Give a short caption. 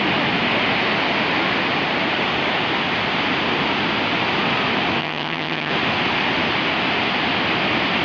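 Sea waves washing up onto the shore, a steady rushing noise that stays even throughout, with no separate breakers standing out.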